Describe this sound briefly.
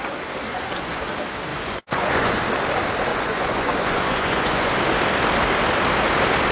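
Hand-eating sounds: fingers mixing rice on a steel plate, a few small clicks, and chewing, over a steady hiss.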